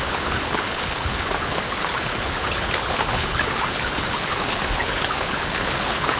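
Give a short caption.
Heavy rain falling steadily: a dense, even hiss with scattered ticks of drops striking surfaces.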